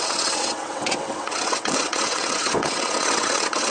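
Metal body file scraping across the bare steel of a car's dented liftgate panel, with several sharp clicks scattered through.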